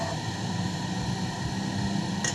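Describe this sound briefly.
Steady low background hiss with no speech.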